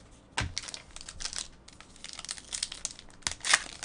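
Trading-card pack being torn open, its foil wrapper crinkling and crackling in quick bursts, with a soft thump about half a second in.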